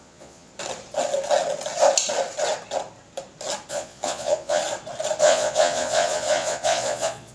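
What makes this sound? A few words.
strainer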